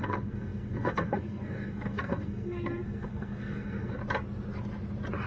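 Wrench tightening the nuts down on a toilet's closet bolts: scattered, irregular metal clicks and ticks.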